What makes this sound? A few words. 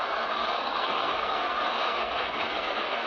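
jet engine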